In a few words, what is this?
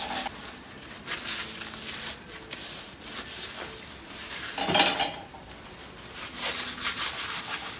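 cloth rubbing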